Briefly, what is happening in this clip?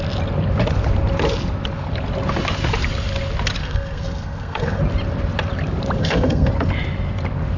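Small Suzuki outboard motor on a kayak running steadily at trolling speed, a low hum with a faint steady whine. Several sharp knocks of gear against the kayak come through it.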